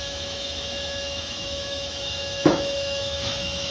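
Car wash machinery running with a steady hum and a constant whine. A single short knock comes about two and a half seconds in.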